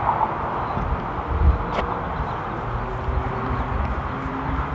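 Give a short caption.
Steady outdoor background noise, a continuous even hiss-like hum.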